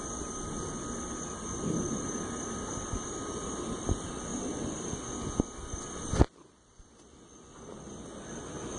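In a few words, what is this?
thunder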